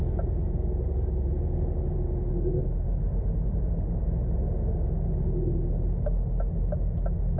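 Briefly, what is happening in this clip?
Scania R450's 13-litre straight-six diesel running steadily on the move, a low rumble heard inside the cab.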